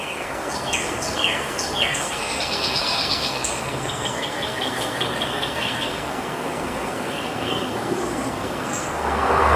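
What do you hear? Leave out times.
Woodland ambience: a steady hiss under songbirds calling.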